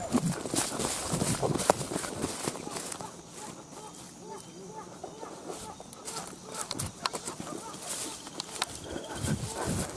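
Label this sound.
dog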